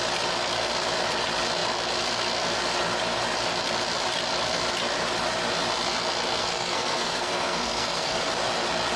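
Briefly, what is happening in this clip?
Steady mechanical hum with a light rattle and a few faint clicks.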